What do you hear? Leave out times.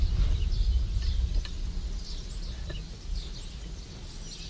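Small birds chirping over a strong low rumble.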